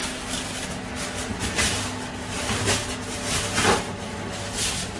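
Oven door opened and a foil-covered baking tray pushed onto the metal oven rack: a few light clunks and scrapes spread out over several seconds, over a faint steady hum.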